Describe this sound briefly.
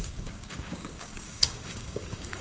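Footsteps on a brick path.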